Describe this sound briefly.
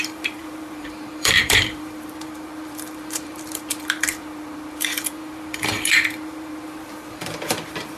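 Kitchen clatter of bowls and utensils while sugar and eggs go into a mixing bowl.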